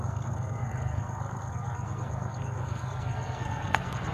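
Outdoor ambience: a steady low rumble, with faint short bird chirps in the middle, a thin high pulsing tone, and a single sharp click about four seconds in.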